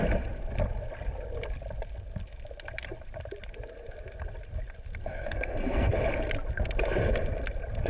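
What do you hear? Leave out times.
Water gurgling and sloshing, heard muffled through an underwater camera, in irregular surges with scattered soft knocks and clicks.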